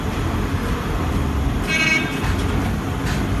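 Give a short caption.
Street traffic rumbling steadily, with several short car-horn toots.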